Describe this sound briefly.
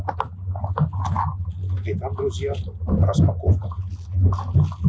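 Steady low running rumble inside a Strizh high-speed train carriage, with repeated crackling and clicking as a plastic packet of earphones is handled and opened, and indistinct voices at times.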